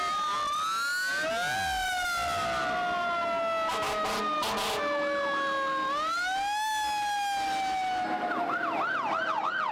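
Several fire engine sirens wailing at once, their pitches sliding up and down against each other, with a few short horn blasts about three and a half seconds in. Near the end a siren switches to a fast yelp, about three rises and falls a second.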